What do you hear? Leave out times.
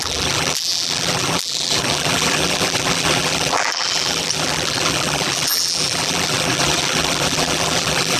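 Hammer striking 3D-printed nylon throw levers clamped in a steel bench vise in an impact-strength test: repeated sharp blows at irregular intervals over a steady background hum.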